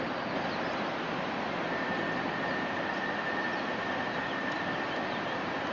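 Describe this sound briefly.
Freight train of covered hopper cars rolling across a steel trestle: a steady rumble of wheels on rail.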